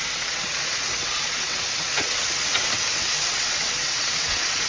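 Steady hissing noise with a few faint ticks.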